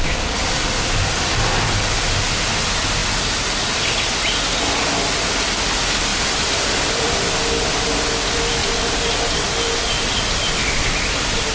Soundscapes > Nature
AMBPark Park trail spring morning FK Local
Recording done on a bench by a walking trail.
field-recording, nature, trail